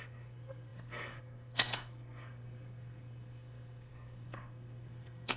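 Manual portable typewriter keys struck one at a time: two sharp clacks of the type bar hitting the paper, about one and a half seconds in and near the end.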